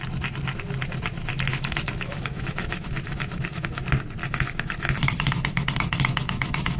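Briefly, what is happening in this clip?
A 1 mm bit in a hand pin vise scraping and grinding into a copper-clad circuit board as it is twisted by hand to start pilot holes: a dense run of fine scratching clicks over a steady low hum.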